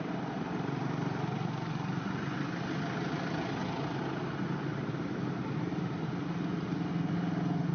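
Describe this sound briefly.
Low, continuous motor rumble that swells and fades several times, typical of passing vehicles, with indistinct voices.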